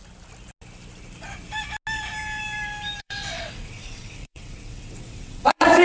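A rooster crowing once: a single long crow from about one and a half seconds in, held for nearly two seconds and falling slightly in pitch, over a low steady hum broken by short silent gaps.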